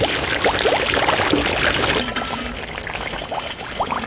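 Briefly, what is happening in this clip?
Breaded chicken deep-frying in hot oil.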